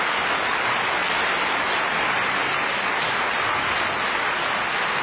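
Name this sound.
applause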